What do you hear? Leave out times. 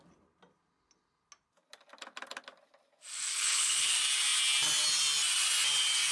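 Power tool in a metal workshop, starting and stopping in short bursts with one motor winding down in pitch.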